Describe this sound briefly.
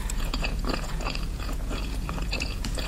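Close-up chewing of sushi rolls: faint, irregular wet clicks and smacks of a mouth working on food.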